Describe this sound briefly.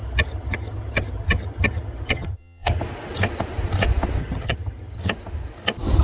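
Kitchen knife chopping onion on a wooden cutting board: a few scattered knocks.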